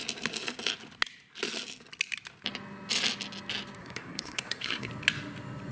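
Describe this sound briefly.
Small stones clinking and clattering as a toy excavator's bucket scoops them and drops them into a plastic toy dump truck bed, with clicks from the toy's moving parts.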